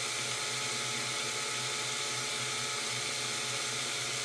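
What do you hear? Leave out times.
Cordless drill running steadily, spinning a wooden stick with a bobbin on it to wind thread unravelled from organza ribbon.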